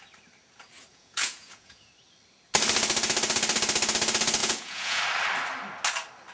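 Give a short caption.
M16 rifle firing 5.56 mm rounds on full automatic.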